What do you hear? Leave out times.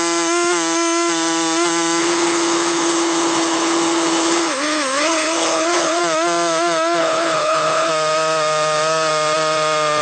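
Large two-stroke chainsaw running at full throttle, cutting through a shagbark hickory log, its engine pitch wavering as the chain loads up in the wood.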